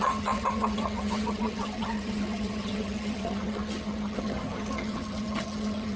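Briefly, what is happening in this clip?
Chickens clucking.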